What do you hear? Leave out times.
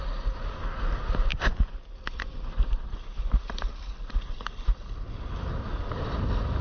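Water sloshing and splashing around a stand-up paddleboard as it is paddled over choppy sea, with wind buffeting the microphone as a steady low rumble and scattered sharp ticks throughout.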